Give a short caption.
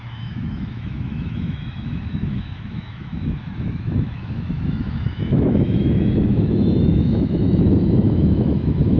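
Turbine engines of MD 500 and Mi-2 helicopters running on the ground, their whines rising in pitch as they spool up, over a low rotor rumble.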